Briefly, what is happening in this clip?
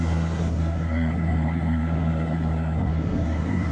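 GE 80-ton diesel-electric switcher running under way.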